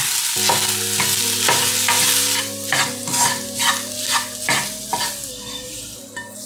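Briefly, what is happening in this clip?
Eggs sizzling as they fry in a nonstick wok while a wooden spatula stirs and scrapes them into scrambled eggs.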